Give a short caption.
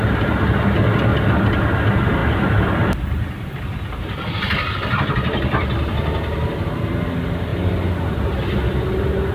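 Vehicle cabin noise while driving on a wet road: a steady engine and tyre rumble.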